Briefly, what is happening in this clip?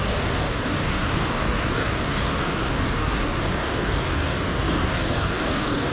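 Water rushing steadily along a water-slide channel as a tube rider floats through it: one continuous, even rush with no breaks.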